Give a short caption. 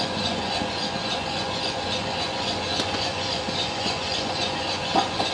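Cormorant CR600 gas-fired drum coffee roaster running late in a roast: a steady hiss from the burner and fan with the beans tumbling in the turning drum and a faint steady hum.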